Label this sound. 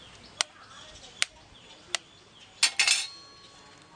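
egg cracking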